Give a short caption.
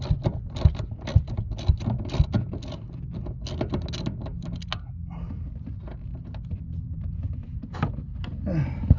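Ratchet wrench clicking in a steady rhythm of quick strokes as a door hinge bolt is backed out.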